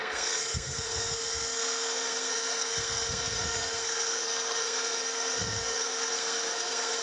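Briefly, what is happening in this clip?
Metal lathe running steadily, turning a bronze bushing on an expanding mandrel during a cut that takes 60 thousandths off the diameter.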